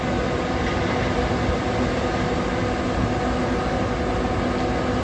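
Neoplan Tourliner coach's diesel engine running steadily, a constant hum with no change in pitch.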